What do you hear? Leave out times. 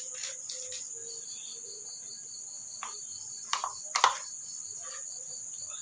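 Steady high-pitched drone of insects, with a faster pulsing chirp that comes and goes, under scattered clinks and knocks of a spoon and china plates on a table. The clatters come in clusters.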